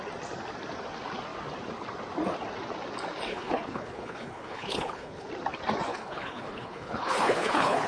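Small swells lapping and trickling over shallow rocks at the water's edge, with a few light clicks and a louder wash of water near the end.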